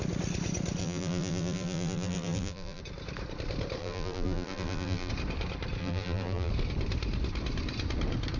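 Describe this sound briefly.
Single-cylinder diesel engine of a two-wheel walking tractor running steadily under load through wet paddy mud.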